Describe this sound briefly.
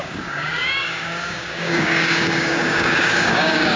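Bilcross race car engines revving hard, their pitch climbing and dropping with throttle and gear changes.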